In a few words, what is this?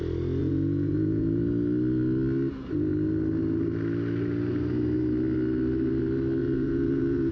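motorcycle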